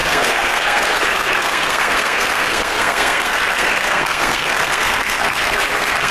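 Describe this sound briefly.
Audience applauding, many hands clapping steadily.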